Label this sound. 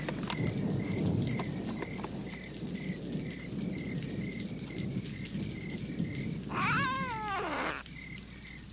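cat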